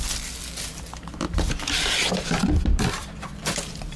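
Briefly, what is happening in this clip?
Cardboard trading-card box being opened by hand: rustling and scraping of the boxboard and paper as the lid and sleeve come off.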